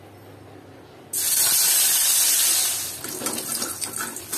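Curd-marinated katla fish frying in hot oil in a wok: a loud sizzle breaks out suddenly about a second in as the fish goes into the oil, then settles to a lighter crackling sizzle and swells again near the end.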